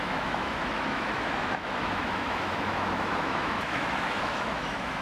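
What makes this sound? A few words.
ambient noise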